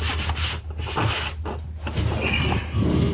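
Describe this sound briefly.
Wet paper towel rubbing over an automatic chicken door and its control box, wiping off dirt in short, irregular strokes.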